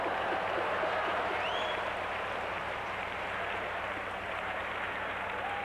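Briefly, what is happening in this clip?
Church congregation applauding, with a few voices calling out over the clapping.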